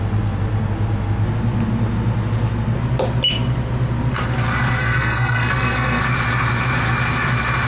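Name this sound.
drill motor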